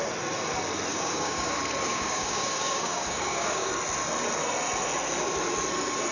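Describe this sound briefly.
On30-gauge model train running on a layout: a steady mechanical running noise.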